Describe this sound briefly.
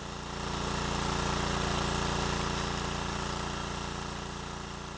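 Small engine-driven water pump running steadily.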